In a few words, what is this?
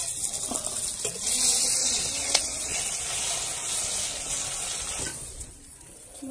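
frying fish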